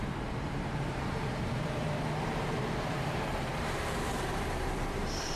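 Highway traffic and road noise heard from a moving car at its side window: a steady rush with a low drone, the sound she likens to waves. A thin high whine joins near the end.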